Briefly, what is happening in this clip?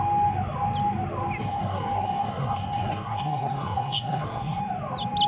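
Chickens pecking rice from a steel bowl, their beaks tapping the metal in short scattered clicks over a low steady rumble.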